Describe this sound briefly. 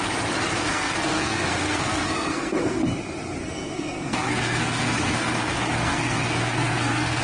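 Chicken and oyster mushrooms simmering and sizzling in soy sauce in a pan, a steady bubbling hiss. A few sharp knocks of the ladle against the pan.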